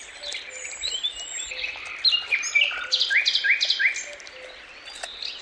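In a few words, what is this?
cat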